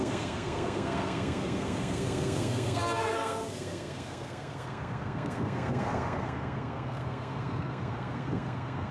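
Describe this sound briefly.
Diesel freight locomotives running as a train approaches, with a steady low engine drone.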